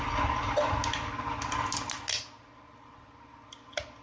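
Fingers handling a Samsung Galaxy S5's frame and peeling its glued charging-port flex cable free: soft rustling with small plastic clicks, two sharp clicks a little past halfway, then one more click near the end.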